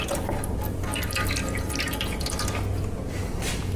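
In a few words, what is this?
dripping fluid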